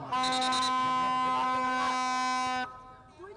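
A horn blown in one long, loud, steady blast of about two and a half seconds, starting and cutting off abruptly.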